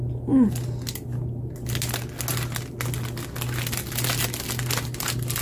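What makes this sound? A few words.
wrapper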